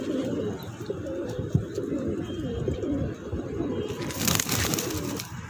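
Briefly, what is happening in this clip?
A flock of fancy double-chap pigeons cooing, many low coos overlapping continuously.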